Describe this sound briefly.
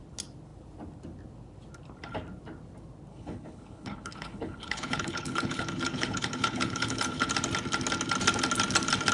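Vintage Singer sewing machine running, winding thread onto a spool on its bobbin-winding attachment, with a fast rattling whir and a steady whine.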